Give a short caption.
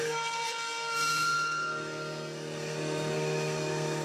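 Milling machine running, its half-inch end mill cutting notches into the edge of an aluminum plate: a steady machine whine with cutting noise.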